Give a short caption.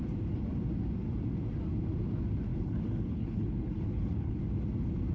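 Steady low rumble of a Boeing 737-800 airliner's engines and airflow heard inside the passenger cabin, during the descent on final approach.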